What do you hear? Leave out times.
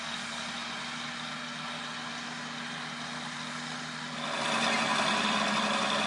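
Massey Ferguson 1200 articulated tractor's Perkins six-cylinder diesel engine running steadily as the tractor drives along.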